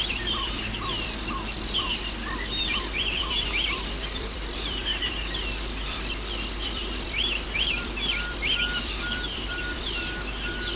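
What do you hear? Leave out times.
Night chorus of frogs and insects at the water: repeated bouts of short, high, downward-sweeping calls over lower chirps.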